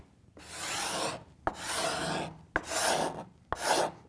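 Steel card scraper taking thin shavings off hardwood edging glued to a plywood panel: about six scraping strokes in a row, several starting with a sharp click. The strokes level edging strips that stand a little proud of the plywood face.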